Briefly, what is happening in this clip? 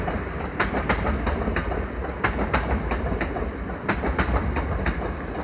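Newag Impuls electric multiple unit running through the station, its wheels clacking over rail joints and points.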